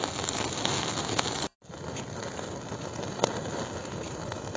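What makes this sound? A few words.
campfire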